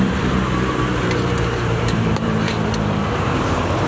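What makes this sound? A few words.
traffic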